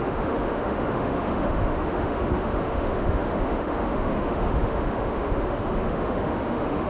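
Steady rushing of a swollen, fast-running river, with low rumbles of wind buffeting the microphone now and then.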